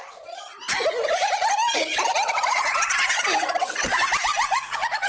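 Children laughing hard: a long run of quick, high-pitched giggles that starts about half a second in and stops shortly before the end.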